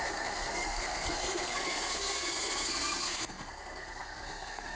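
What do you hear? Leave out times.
Small electric RC car, a JY66 1/14-scale Jeep with a 260 brushed motor, whining steadily through its gearbox as it drives over dirt and pine needles.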